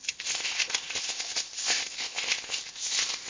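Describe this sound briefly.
The foil-lined wrapper of a 1994 Topps baseball card pack being torn open and crumpled by hand: continuous crinkling with irregular sharp crackles and tearing.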